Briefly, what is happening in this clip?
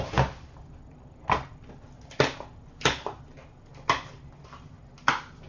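Upper Deck The Cup hockey card tins being handled and opened: irregular clicks, taps and knocks of the metal tins and their packaging, with short scraping and rustling stretches as the contents are slid out.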